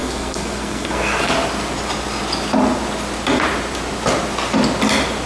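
Pedal wrench clicking and knocking against a bicycle pedal as the pedal is tightened onto its crank arm. The sharp metal clicks come at irregular intervals, most of them between about two and a half and five seconds in.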